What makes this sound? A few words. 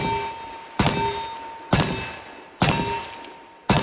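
revolver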